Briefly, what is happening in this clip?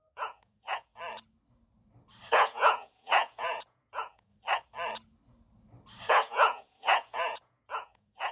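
A dog barking in groups of several quick barks with short silent gaps between them.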